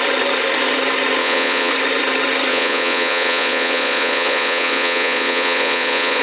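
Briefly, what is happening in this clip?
Small electric blender (mini chopper) switching on and running steadily, its blade chopping garlic cloves, hot peppers and thyme into a chunky seasoning paste.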